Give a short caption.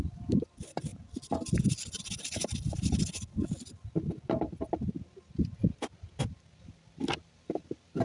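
Stiff wire brush scrubbing across a carved wooden skull in short, irregular strokes.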